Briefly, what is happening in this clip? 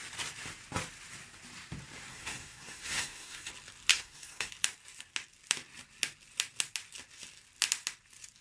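Bubble wrap being pulled off a box and crumpled by hand.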